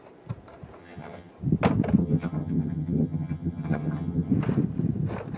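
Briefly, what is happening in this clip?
Plastic-framed mesh air filters being handled and slid back into a Daikin Stylish wall-mounted air-to-air heat pump unit: scattered plastic clicks and knocks.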